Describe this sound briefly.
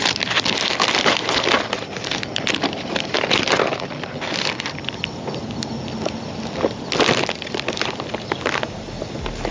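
Crinkling and rustling of plastic lure packaging and fishing gear being handled, with scattered sharp clicks and knocks.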